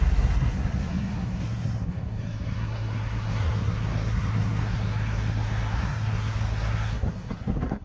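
Single-engine propeller light plane's engine running steadily on the ground, a constant drone. Near the end the drone gives way to knocks and rustling close to the microphone.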